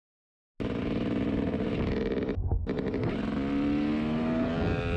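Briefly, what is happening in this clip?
Dirt bike engine running while riding along a road.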